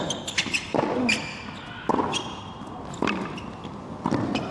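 Tennis rally on a hard court: rackets strike the ball hard about once a second, with ball bounces and short high squeaks in between.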